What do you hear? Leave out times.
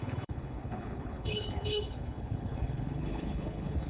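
Diesel engine of a heavy truck tractor running under light load, its pitch rising and falling as the rig slowly maneuvers a long loaded log trailer.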